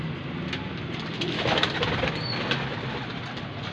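Domestic pigeons cooing in their loft, with a louder burst of scratchy clicks and rustling about halfway through.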